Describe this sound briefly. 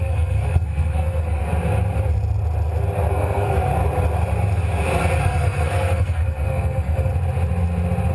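Komatsu PC300 hydraulic excavator's six-cylinder diesel engine running steadily as the machine swings, dumps a bucket of sand into a dump truck and swings back, heard close up from the machine's cab.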